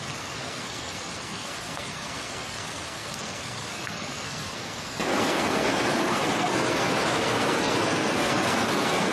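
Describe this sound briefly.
Steady rush of running water from a small forest stream.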